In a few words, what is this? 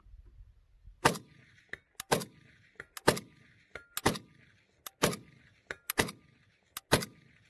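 rifle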